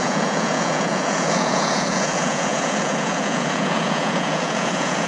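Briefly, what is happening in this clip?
Handheld gas torch burning continuously with a steady hissing roar of flame.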